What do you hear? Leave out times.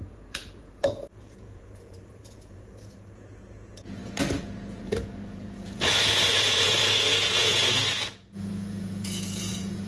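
A few utensil clicks.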